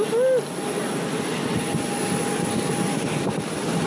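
Aircraft engine noise on an airport apron: a steady rumble with a steady whining tone through it. A short hum of a woman's voice right at the start, and two sharp clicks about three and a half seconds in.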